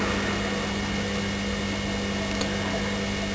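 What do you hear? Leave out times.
Steady low electrical hum with a faint hiss behind it.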